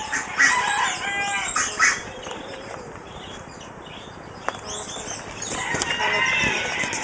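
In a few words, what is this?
chicken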